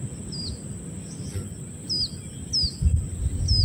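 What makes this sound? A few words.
bird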